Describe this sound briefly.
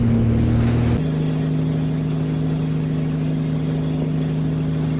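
Boat engine running at a steady drone over rushing wake water and wind on the microphone. The tone and mix change suddenly a few times.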